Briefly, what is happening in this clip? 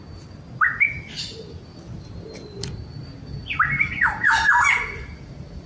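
Straw-headed bulbul singing: short whistled phrases that rise and fall in pitch, given in bursts with brief pauses between them.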